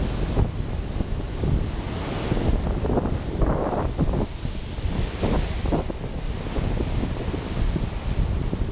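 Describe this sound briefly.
Stormy Caspian Sea surf breaking and washing over shoreline rocks, a continuous hiss of foam that swells in several surges as waves hit, with heavy wind rumbling on the microphone.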